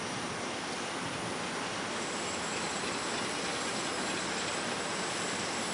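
Dongfeng DF11 diesel-electric locomotive passing with its train: a steady rush of engine and wheels on the rails, with a faint thin high whine coming in about two seconds in.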